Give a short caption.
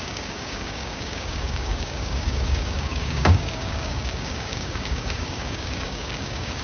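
Torrential rain pouring down, a dense steady hiss of heavy rainfall.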